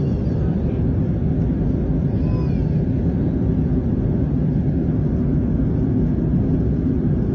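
Steady airliner cabin noise in flight: a constant low rush of jet engines and airflow, unchanging throughout.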